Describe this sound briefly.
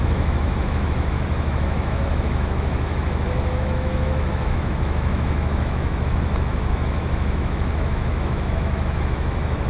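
Boat engine running at a steady drone, heard from on board, with a steady hiss of wind and water.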